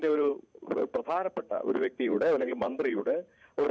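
Speech only: a man talking without pause, his voice thin and narrow as if heard over a phone line.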